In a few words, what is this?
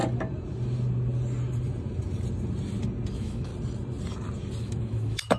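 handling noise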